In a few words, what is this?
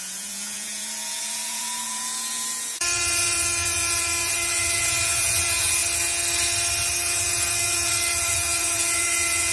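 rotary tool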